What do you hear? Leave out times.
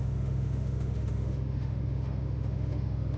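Passenger ferry's engine running steadily: a loud, deep drone with a fast, even throb.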